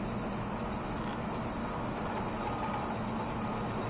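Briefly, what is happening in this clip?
Coal pouring from a loadout chute into an open-top rail car: a loud, steady rushing noise with a low hum underneath.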